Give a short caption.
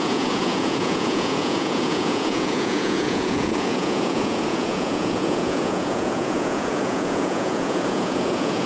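Rio Grande floodwater rushing steadily through whitewater rapids, a continuous even roar of churning water.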